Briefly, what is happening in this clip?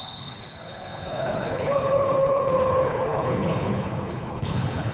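Voices and shouts of players and spectrators in a large echoing sports hall, with a basketball bouncing on the wooden gym floor. A single short, high whistle blast.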